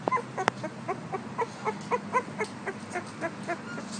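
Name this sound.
puppy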